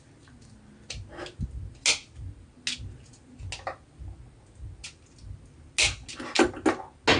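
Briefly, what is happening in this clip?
Screwdriver working the screw terminals of a plastic relay socket, with the socket and its wires being handled: scattered small clicks and scrapes.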